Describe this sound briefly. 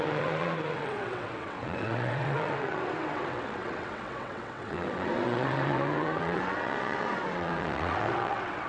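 Off-road 4x4 engine revving up and down several times, the pitch climbing and falling with each rev, while a stuck vehicle is recovered from a muddy ditch on a tow strap.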